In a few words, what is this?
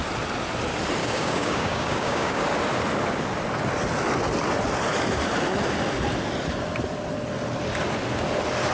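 ocean waves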